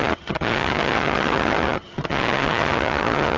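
Loud, even rushing noise in three long bursts with brief breaks between them, each starting and stopping abruptly.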